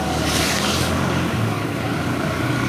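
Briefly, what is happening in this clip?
Steady low hum of a motor vehicle's engine running.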